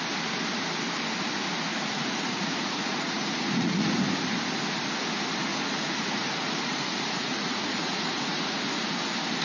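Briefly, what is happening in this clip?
Heavy rain falling steadily in a thunderstorm, a dense even hiss, with gusts of wind swelling up a few times.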